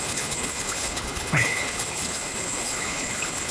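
Outdoor insect chorus: a steady thin high-pitched drone with faint ticking over it, the drone dropping out near the end. One short faint sound about a second in.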